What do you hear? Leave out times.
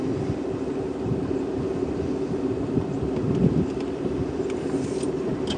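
Safari vehicle engines idling steadily.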